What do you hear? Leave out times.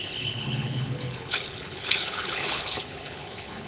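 Water and rice sloshing in a large aluminium cooking pot of biryani.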